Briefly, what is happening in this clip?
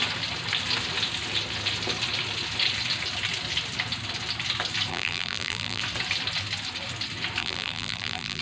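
Chicken pieces frying in hot oil in a steel wok: steady sizzling with many small crackling pops throughout.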